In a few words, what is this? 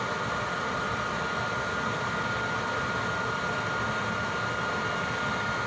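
leaf blower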